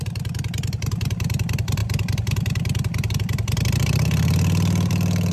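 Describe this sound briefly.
Harley-Davidson air-cooled V-twin motorcycle engine idling with its lumpy beat.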